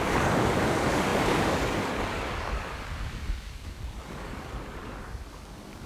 烏崁里, Magong City - Small beach
Small beach, Sound of the waves
Zoom H6 + Rode NT4